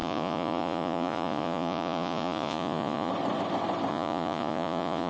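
Diesel engines of a combine harvester and a farm tractor running steadily, with a couple of faint clicks near the end.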